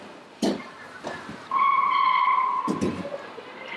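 Stretched canvases being stacked onto a metal shelf: a sharp knock under a second in, then a steady high squeak lasting over a second as a canvas slides against the shelf, and another knock a little before the end.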